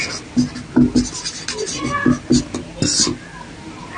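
Whiteboard marker writing on a whiteboard: faint, intermittent short scratches and squeaks as letters and an underline are drawn.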